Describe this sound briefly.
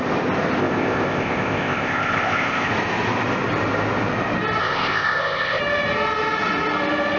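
Two-tone German fire-engine sirens (Martinshorn), several sounding at once and overlapping as fire trucks drive past.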